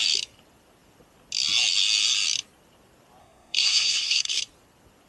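Fishing reel ratcheting as line is wound in, in four bursts about a second long and about two seconds apart.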